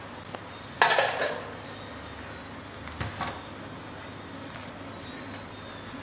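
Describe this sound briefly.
Metal ladle clinking against an aluminium stockpot of soup several times.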